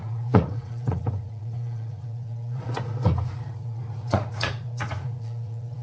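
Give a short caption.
A plastic measuring cup knocking and tapping against a stainless steel canister and a mixing bowl as sugar is scooped out and tipped in, a handful of short sharp knocks over a steady low hum.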